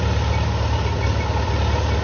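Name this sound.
tractor engine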